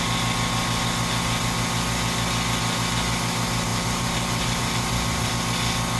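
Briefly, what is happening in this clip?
Electric cold fogger's motor and fan running steadily and loudly while it mists deodorizing liquid into the room, its low hum pulsing at a fast even rate.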